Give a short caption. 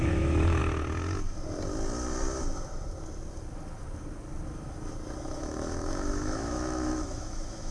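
Quad (ATV) engine ridden under throttle, revving up and dropping back several times as it accelerates and slows, with heavy low engine sound at the hardest pulls.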